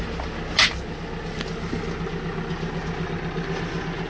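The wooden galley fridge lid drops shut with a dull thump, and a sharp click follows just under a second in. Under it runs a steady low mechanical hum with a faint regular pulse.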